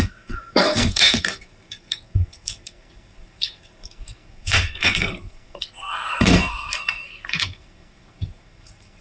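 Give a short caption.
Scattered clicks, taps and knocks of small repair tools such as tweezers and a pry tool against a Samsung Galaxy A40's casing and parts as the phone is opened on a silicone repair mat.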